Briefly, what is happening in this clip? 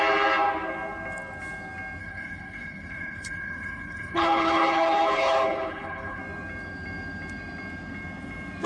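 Horn of the lead Union Pacific EMD SD70M diesel locomotive sounding the grade-crossing signal: two long blasts, a short one and a long one, on a chord of several notes.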